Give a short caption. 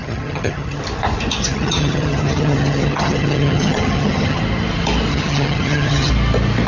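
Irregular light clicks and taps of a metal spoon against steel serving bowls and plates during a meal eaten by hand.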